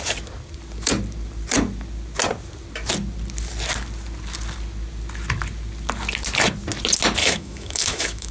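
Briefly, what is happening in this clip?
Hands kneading, stretching and pressing fluffy slime: sharp pops and crackles as the stretched slime tears, coming in clusters.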